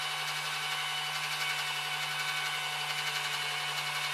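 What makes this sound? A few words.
pasta machine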